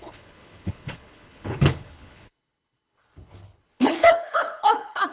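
A few dull knocks, then after a short gap two cats calling out loudly in short, wavering cries as they wrestle.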